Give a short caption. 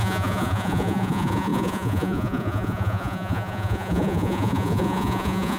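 Engine of a moving road vehicle running steadily as it drives along, with road and wind noise.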